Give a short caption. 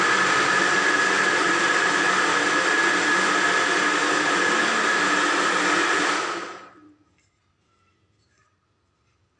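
A small electric appliance motor running with a steady whirring hiss.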